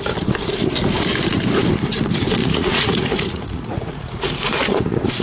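Wood fire burning in the brick firebox of a rocket stove, crackling and popping irregularly over a steady low rushing sound.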